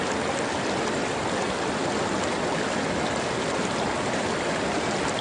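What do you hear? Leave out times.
Shallow mountain stream rippling over rocks.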